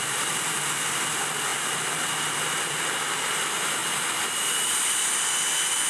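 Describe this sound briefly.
Jet truck's Allison J33 turbojet engine running, a loud steady jet roar.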